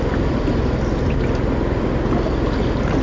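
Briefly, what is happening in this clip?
A boat's engine hums low and steady under the wash of sea water.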